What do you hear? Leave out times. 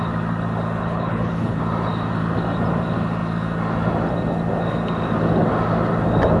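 Fendt 415 tractor's diesel engine running steadily under load as it pulls a four-furrow reversible plough through stubble, a constant drone heard from a distance across the field.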